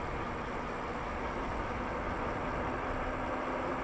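Wind buffeting the microphone and road noise from a Lyric Graffiti electric bike rolling along a paved street, with a faint steady hum underneath.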